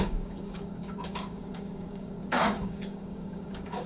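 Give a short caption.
Kitchenware clinking: a few sharp knocks of utensils against a pan and dishes.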